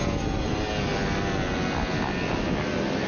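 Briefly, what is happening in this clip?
Dirt bike engine revving up and down repeatedly under hard throttle while the bike is ridden on its rear wheel in wheelies, with other motorcycles and ATVs running close by and wind rushing over the microphone.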